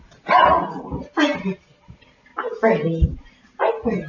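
Small dog barking in short, sharp calls, about four times, the loudest about half a second in, with dull thuds in between.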